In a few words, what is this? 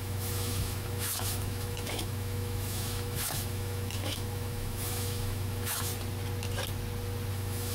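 trading cards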